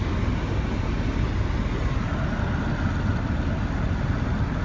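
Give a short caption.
Helicopter engine and rotor noise heard from aboard in flight: a steady, loud drone heavy in the low end.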